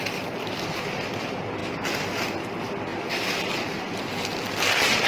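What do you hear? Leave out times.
Steady room noise.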